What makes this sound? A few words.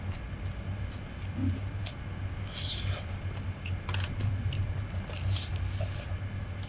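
chewing food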